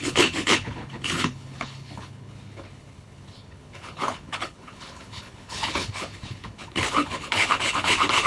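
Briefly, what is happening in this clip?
Hacksaw blade sawing through cured fibreglass cloth and resin.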